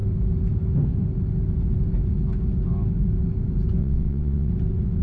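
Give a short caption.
Cabin noise of an Airbus A330-200 taxiing after landing.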